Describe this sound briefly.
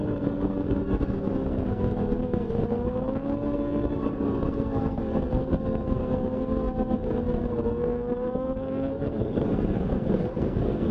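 Sport bike's 600cc inline-four engine at highway cruise under a steady rush of wind and road noise.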